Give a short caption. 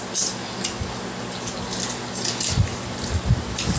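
Eating sounds of crab and shrimp from a seafood boil: frequent wet smacks and sucking clicks.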